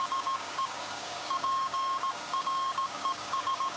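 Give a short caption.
Morse code keyed by hand on a telegraph key, heard as a beep of about 1 kHz in long and short dashes and dots. Under it is the steady hum and whine of the 1924 Alexanderson alternator running to transmit on call sign SAQ.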